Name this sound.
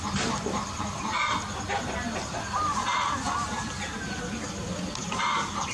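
chicken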